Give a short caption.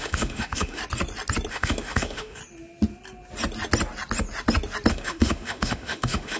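Manual lever espresso maker being pumped to pull a shot: rapid clicking and rubbing from the lever mechanism under pressure.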